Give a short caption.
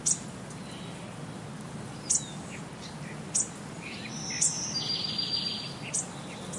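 Birds chirping.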